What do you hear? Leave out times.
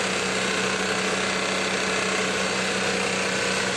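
Warp-knitting netting machine running at speed: a loud, steady, fast mechanical clatter over a constant hum.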